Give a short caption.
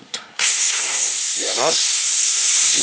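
Cut40 plasma cutter torch hissing as its trigger is pressed, firing in two long bursts with a short break between them: the torch working again after its faulty trigger cable was replaced.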